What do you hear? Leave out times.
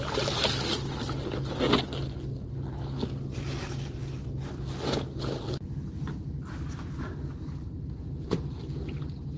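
Napa cabbages being handled in a plastic tub of water: wet leaves rustling and squeaking, water sloshing and dripping.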